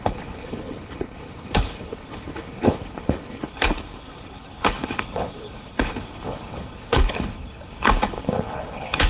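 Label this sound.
woodworking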